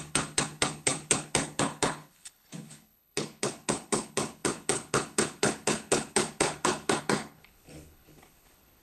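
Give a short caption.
Small hammer tapping brass decorative tacks into a leather bellows.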